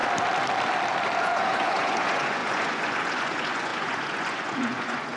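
Audience applauding, slowly dying away.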